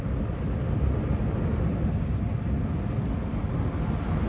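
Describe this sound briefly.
Steady road traffic noise: a continuous rumble of passing cars, mostly low in pitch.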